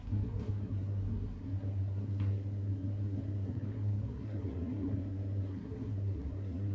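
A steady low mechanical rumble with a hum, setting in about half a second in and holding on.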